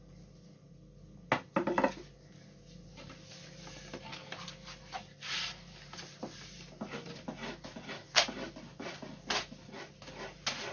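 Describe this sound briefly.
Long thin wooden rolling pins knocking and rolling on low round wooden boards as flatbread dough is rolled out.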